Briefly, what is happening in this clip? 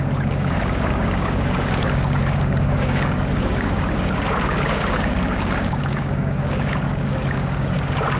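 Small lake waves washing and lapping against a sandy shore, swelling now and then, over a steady low hum.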